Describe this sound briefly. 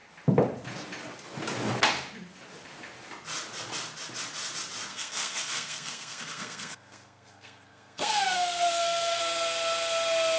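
A small grinder grinding rust off the car's steel frame.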